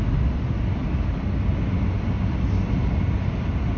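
Steady low rumble of a car driving along a road, heard from inside the cabin: tyre, road and engine noise.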